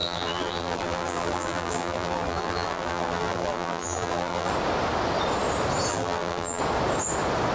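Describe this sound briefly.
Outdoor ambience: small birds chirping now and then, in short high calls, over a steady rushing background noise.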